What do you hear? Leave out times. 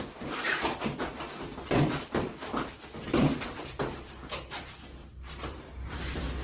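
Boxing gloves landing punches in a sparring drill: irregular sharp slaps.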